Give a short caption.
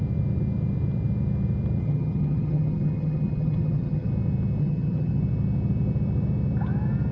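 Cessna 310's twin piston engines running steadily at low taxi power, an even drone heard inside the cabin.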